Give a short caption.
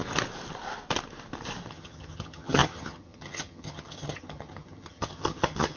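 Plastic LEGO Technic track links clattering and clicking as loose track chains are handled on a tabletop and fitted onto the tracked loader's wheels, in a string of irregular clicks.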